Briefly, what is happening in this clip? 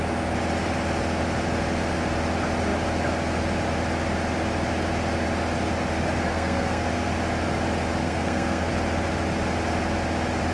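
Steady drone of a light touring aircraft's engine and propeller in flight, heard inside the cabin: one unchanging hum with several held tones over a strong low rumble.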